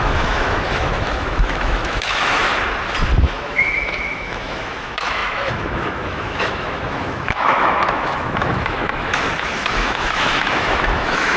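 Ice hockey skate blades carving and scraping across rink ice in repeated hissing swells, over a low rumble. There are a couple of sharp knocks about one and a half and three seconds in, and a brief steady high tone about three and a half seconds in.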